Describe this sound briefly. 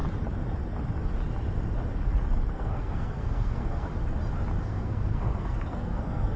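Vehicle driving slowly on a gravel and dirt lane: a steady, low rumble of engine and tyres, with wind buffeting the microphone.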